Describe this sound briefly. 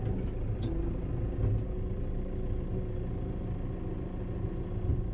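Case Farmall 75 C tractor's diesel engine running under load, heard from inside the cab, its pitch rising and falling several times while the front loader works with a round bale on the bale fork. Occasional sharp knocks and rattles sound over it.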